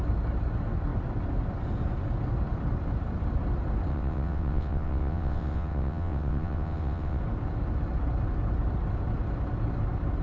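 Fishing boat's engine running steadily, a constant low drone heard from right beside the engine room.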